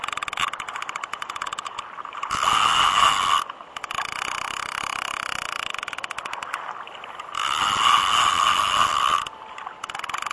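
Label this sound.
fishing reel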